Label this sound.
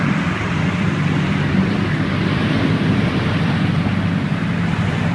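traffic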